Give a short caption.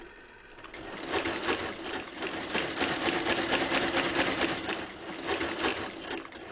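Sewing machine running fast: a rapid, even clatter of needle strokes over a steady hum.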